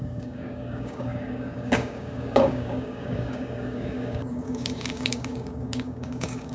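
Plastic packet of powdered milk crinkling as it is handled and opened, from about four and a half seconds in, after two light knocks; a steady low hum runs underneath.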